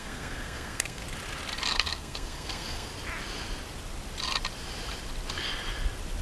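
Soft rubbing and rustling in several short patches, with one sharp click about half a second in, as fishing line is drawn in hand over hand through an ice hole.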